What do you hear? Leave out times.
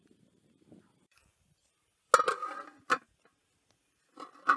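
Metal lid of a large cooking pot clattering against the pot's rim as it is lifted and put back on.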